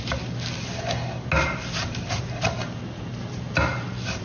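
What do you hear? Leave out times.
Chef's knife cutting the white of a green onion on an end-grain wooden board, the blade knocking on the wood.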